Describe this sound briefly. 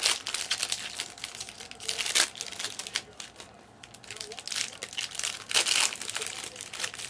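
Wrapper of a Panini Prizm Fast Break trading card pack crinkling and tearing as it is opened and handled, in irregular crackly bursts with short pauses between them.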